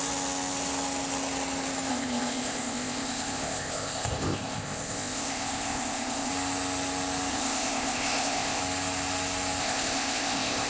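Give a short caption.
Small electric motor spinning the lift fan of a homemade model hovercraft, making a steady whirring hum as it blows air into the skirt.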